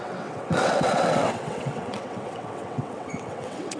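A man's breath blown into a handheld microphone: one short puff of air about a second in, over faint room tone with a few small clicks.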